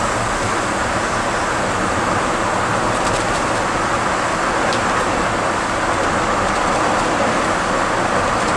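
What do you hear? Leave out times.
A 1979 Ford F-250 pickup heard from inside the cab as it pulls away and speeds up.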